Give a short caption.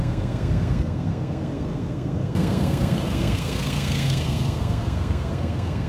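Street traffic: a steady low rumble of road vehicles.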